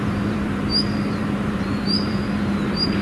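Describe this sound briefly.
Outdoor waterfront ambience: a steady low machinery hum.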